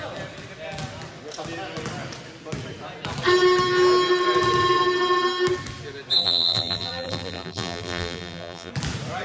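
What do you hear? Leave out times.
Basketballs bouncing on an indoor gym court floor, repeated thuds echoing in the hall under the chatter of players.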